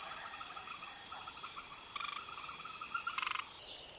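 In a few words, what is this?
frog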